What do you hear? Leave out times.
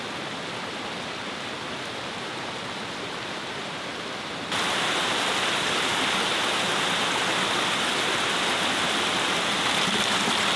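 Small woodland stream running over rocks and an ice-fringed log, a steady rush of water.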